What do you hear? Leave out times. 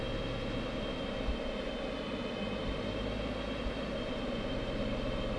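Ford Fiesta ST's 1.5-litre turbo three-cylinder running on a rolling-road dyno, together with the dyno's cooling fan: a steady drone with a whine that slowly rises and falls in pitch.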